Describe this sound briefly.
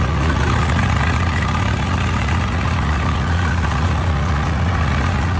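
A motor running steadily without change: a low, even hum with a fainter whine above it.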